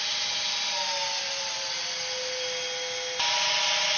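Festool CXS 18 compact cordless drill driving a 12-inch wood screw into a thick block of timber: a steady motor whine whose pitch sags slightly, then jumps back up and gets a little louder about three and a half seconds in. The drill drives the long screw without stalling.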